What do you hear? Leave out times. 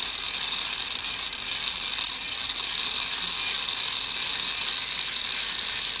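Aillio Bullet R1 V2 coffee roaster running with coffee beans tumbling in its turning drum: a steady hiss and rattle.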